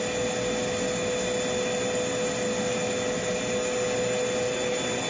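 Vacuum cleaner running steadily, an even rushing hiss with a constant whine through it.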